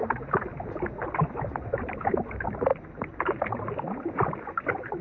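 Water splashing and gurgling: a dense run of small, irregular splashes and clicks.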